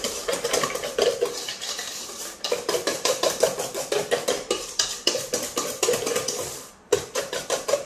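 Hand whisk beating egg yolks, sugar and cornstarch in a bowl: rapid metal clicking against the bowl, about four or five strokes a second, with a brief pause about seven seconds in.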